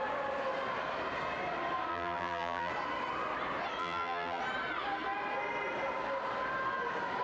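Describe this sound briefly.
Crowd of spectators shouting and cheering on swimmers during a race, many voices overlapping at a steady, loud level in an indoor pool hall.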